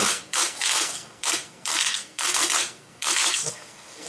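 Camera shutters clicking, about ten sharp clicks in an irregular run, as a posed group photo is taken.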